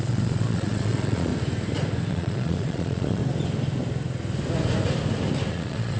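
Motorcycle engine droning steadily while riding in traffic.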